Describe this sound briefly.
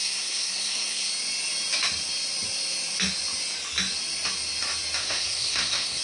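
Small toy coaxial RC helicopter's electric motors whining, the pitch rising and falling as the throttle changes.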